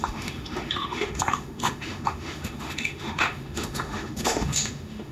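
Chewing and biting sounds of people eating noodles in black bean sauce and fried pork: soft wet mouth sounds and small clicks, with two sharper smacks about three and a half and four and a half seconds in.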